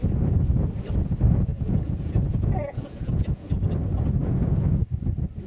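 Wind buffeting the microphone: a gusty, uneven low rumble that swells and dips throughout.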